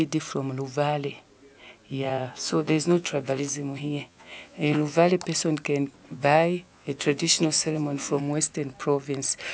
These recordings picture a visit to the audio archives of the Zambia National Broadcasting Corporation ZNBC. Mrs. Namunkolo Lungu from the audio and visual sales office introduces the ZNBC project of documenting the annual traditional ceremonies in all the provinces of the country, which has been running over 15 years. She talks about her work between the archive, the broadcasters, outreach and sales, describes some of the ceremonies, and adds from her personal cultural practices and experiences.
The entire playlist of recordings from ZNBC audio archives can be found at:
Lusaka, Zambia, 19 July 2012, 15:29